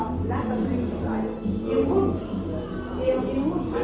Wuppertal-Elberfeld, Deutschland - Kaiserwagen
Gaststätte Kaiserwagen, Alte Freiheit 24a, 42103 Wuppertal
Wuppertal, Germany